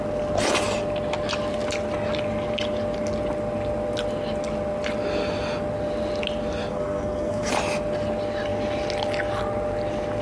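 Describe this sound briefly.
Close-up eating sounds of a person eating rice and fried fish by hand.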